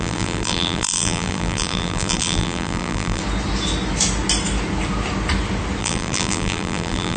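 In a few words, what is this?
eating utensils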